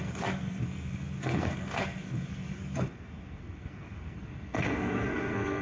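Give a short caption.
Canon Pixma G3411 ink tank printer's internal mechanism running through its initial ink charge, pumping ink from the tanks to the cartridges: a steady motor whir that stops, gives way to a few clicks and knocks.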